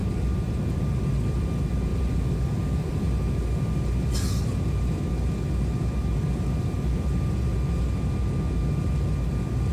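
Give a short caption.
Embraer 190 airliner's steady cabin drone of its General Electric CF34 turbofans and rushing airflow, heard inside the cabin during descent on approach. A faint steady whine sits over the rumble.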